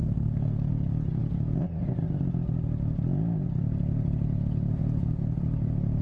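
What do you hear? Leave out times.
Motorcycle engine running steadily at riding speed. The note briefly dips and shifts pitch a few times.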